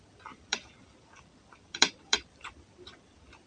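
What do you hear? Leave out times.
Wet clicks and smacks of bare fingers mixing and squeezing rice with fish curry on a plate.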